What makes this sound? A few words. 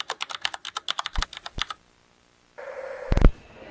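keyboard typing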